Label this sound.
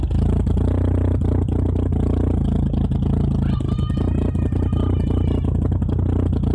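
car exhaust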